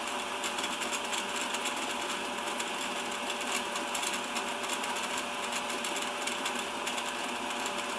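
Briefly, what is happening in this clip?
MX210V mini metal lathe running, a steady mechanical hum with several whining tones.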